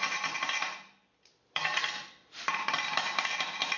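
Wire brush scrubbing a freshly laid MIG weld bead on steel plate: rapid, scratchy metal-on-metal strokes, stopping twice for a moment.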